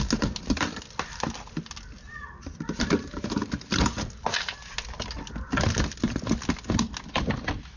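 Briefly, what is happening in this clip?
Plastic timing-belt cover being pried off its clips on a Nissan 1.5 dCi engine.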